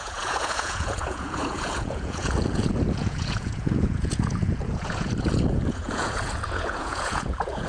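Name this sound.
wading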